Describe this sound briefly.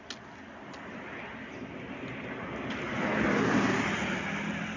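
A car driving past on the road.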